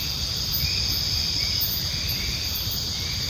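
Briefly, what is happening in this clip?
Tropical forest ambience: insects trilling steadily in a high, continuous shrill chorus.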